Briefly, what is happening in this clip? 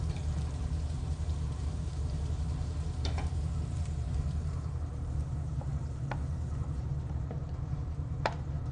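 Steady sizzle of filet mignons searing in a pan, over a low hum, with a few sharp knocks of a wooden rolling pin on a wooden board.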